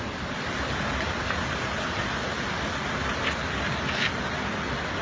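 Steady rush of water at a steaming hot-spring pool, with a few faint ticks like drips or small splashes.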